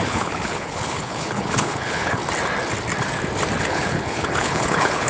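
Steady wind noise buffeting the camera's microphone as the bicycle rides into a headwind.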